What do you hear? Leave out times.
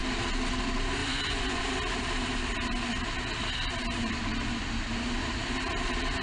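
Wind rushing over an action camera's microphone in tandem paraglider flight.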